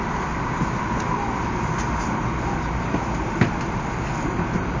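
Cabin noise of a Taiwan High Speed Rail 700T train running through a tunnel: a steady rumble and rush of wheels and air, with a couple of short sharp clicks about two and three and a half seconds in.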